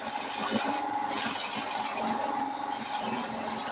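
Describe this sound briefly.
Skew chisel planing the surface of a spindle turning on a wood lathe: a steady hiss of the cut over the lathe's running hum, with a couple of sharp clicks.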